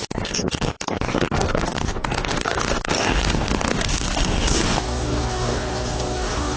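Glitch-edited audio: a dense run of rapid stuttering clicks and brief cut-outs, then about four and a half seconds in it switches abruptly to a steady drone with several held tones.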